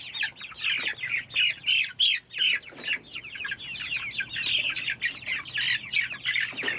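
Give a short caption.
A flock of young meat chickens peeping continuously, many short high calls overlapping.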